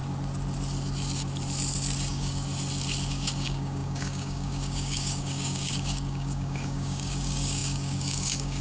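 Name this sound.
floral foam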